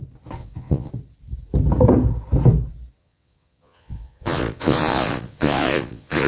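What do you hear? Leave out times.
Wooden floorboards knocked and set down with repeated thunks.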